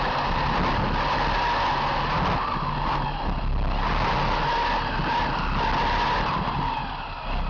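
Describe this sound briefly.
Onboard sound of a 1:8 scale radio-controlled racing car lapping a track: its motor runs loud and high-pitched at high revs, with a few brief dips in level.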